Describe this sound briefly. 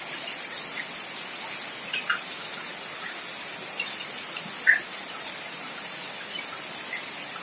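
Steady rain falling on trees and wet ground, an even hiss dotted with scattered sharper drops and splashes.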